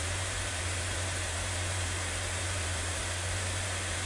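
Steady hiss with a constant low hum underneath: the recording's background noise, with no distinct sound event.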